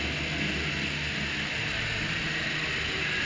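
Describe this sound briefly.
Ride noise aboard a water-ride boat: a steady low rumble under a rushing hiss.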